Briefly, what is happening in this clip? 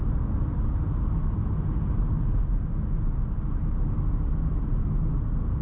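Renault Trafic van on the move: steady engine and road noise, mostly low.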